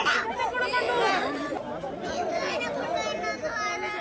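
Several distressed voices, women talking over one another and a young boy crying, in an agitated huddle.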